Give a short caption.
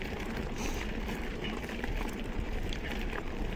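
Mountain bike rolling over a dirt and gravel trail: a steady rushing crunch of the tyres, with many small clicks and rattles from the bike.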